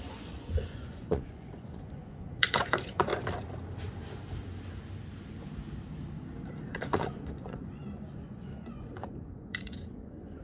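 Hard plastic clicks and knocks from a toy garbage truck's loader arm and small plastic toy bins being handled by hand. There is a quick cluster of clatters about two and a half seconds in and single clicks scattered before and after.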